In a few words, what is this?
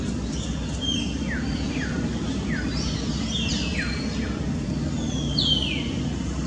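birds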